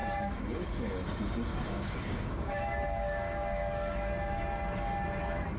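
The ride train's whistle sounding a chord of several steady notes: a blast that ends about half a second in, then a second long blast from just under three seconds in until near the end. Under it the train runs with a steady low rumble.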